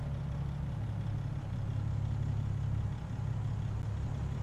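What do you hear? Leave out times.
Caterpillar C15 ACERT diesel of a Peterbilt 379 running steadily under way, a low, even drone with no change in revs.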